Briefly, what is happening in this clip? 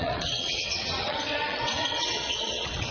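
Basketball game sound in a gymnasium: a ball dribbled on the hardwood court amid voices, echoing in the hall.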